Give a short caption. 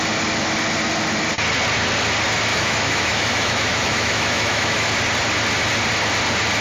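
Engine of a truck-mounted coffee-cleaning machine running steadily, driving the machine, with a loud constant mechanical din.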